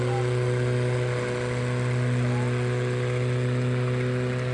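Tractor diesel engines running hard at steady high revs while pulling against each other in a tug-of-war: a loud, even engine drone under full load.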